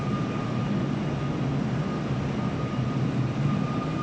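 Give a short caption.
Steady factory-workshop machinery noise: a low rumble with a thin, steady whine above it.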